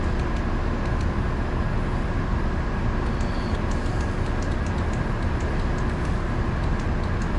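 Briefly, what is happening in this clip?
Steady machinery hum of a powered-up CNC stone saw and its shop: an even low rumble with a few constant hum tones, unchanging throughout.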